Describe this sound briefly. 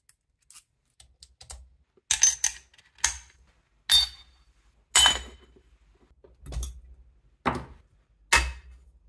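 Metal parts of a model turbofan jet engine kit handled and fitted together by hand: clicking, clinking and light knocking in separate bursts with short pauses between them, the sharpest clicks in the latter part.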